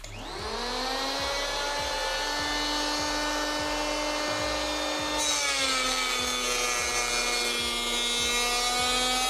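Bosch GHO 26-82D electric planer (710 W), mounted upside down as a bench planer, switches on and its whine rises to full speed. About halfway through, a piece of kikar (babool) hardwood is fed across the cutter drum. The pitch drops slightly under the cutting load, and a rougher shaving noise joins the whine.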